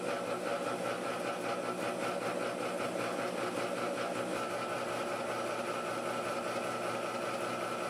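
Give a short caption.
CNC gear-cutting machine running, its cutter head milling teeth into a large bevel gear: a steady mechanical drone made of several held tones.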